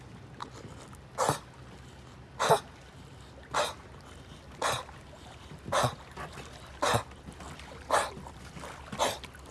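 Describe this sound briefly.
A bull terrier splashing into lake water.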